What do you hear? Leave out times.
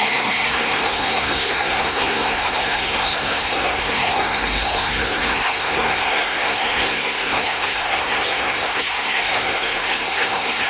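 Large horizontal band sawmill cutting through a big log: a steady, even sawing noise with the machine's hum underneath, unchanging throughout.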